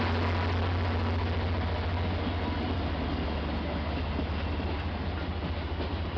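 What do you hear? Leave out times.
VIA Rail passenger train departing past close by.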